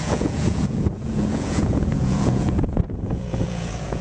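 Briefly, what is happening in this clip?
A car drifting.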